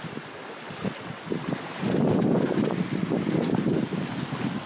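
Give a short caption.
Steady wash of water and wind on the microphone at the water's edge.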